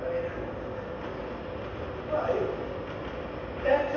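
Steady low rumbling noise, with a short burst of a voice about two and a half seconds in and again near the end.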